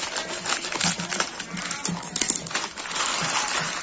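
Plastic Indomie Mi Goreng instant-noodle packet crinkling as it is snipped open with scissors and handled, a run of irregular sharp crackles.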